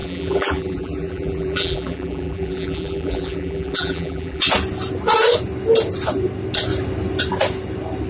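A metal spatula scrapes and clanks against a wok while shredded potatoes are stir-fried: about a dozen short, irregular scrapes that stop near the end. Underneath are a faint frying sizzle and a steady low hum.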